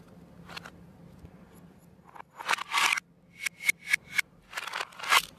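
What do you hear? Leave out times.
Hook-and-loop (velcro) strips on plastic toy food pieces being pulled apart and pressed together: repeated short crackly ripping bursts, with plastic pieces rubbing and clicking between them and a few quieter stretches.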